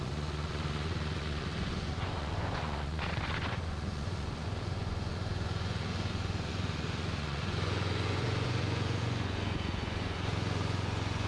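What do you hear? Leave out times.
Honda Rebel 500's parallel-twin engine running steadily at cruising speed, heard from the rider's position.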